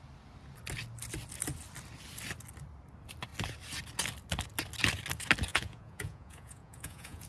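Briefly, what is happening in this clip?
Clinks and rattles from a wire grill basket as grilled shrimp are lifted out onto a plate, coming in irregular bursts.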